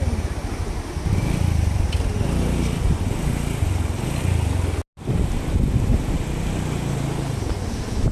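Cyclone wind buffeting the microphone, a rough, uneven rumble, cut off for a moment about halfway through and louder near the end.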